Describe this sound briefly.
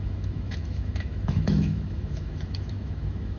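9mm cartridges clicking as they are pressed by hand into a 20-round CZ Scorpion EVO magazine.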